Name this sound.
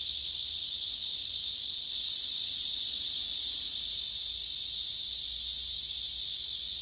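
cicada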